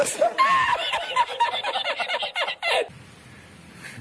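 A man laughing, a long string of quick laughs that stops abruptly about three seconds in. Faint room noise follows.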